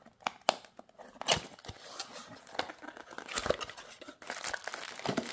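Handling noise from a small cardboard box being opened and a plastic bag crinkling: irregular clicks, scrapes and rustles.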